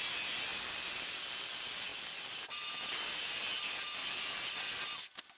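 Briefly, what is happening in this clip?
A gouge cutting a spinning wood-and-acrylic blank on a wood lathe.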